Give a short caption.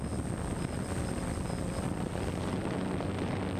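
DJI Phantom quadcopter's motors and propellers buzzing steadily in flight, heard up close from a camera mounted on the drone, with wind rushing over it. The motor pitch wanders up and down as the drone adjusts, over a thin high whine.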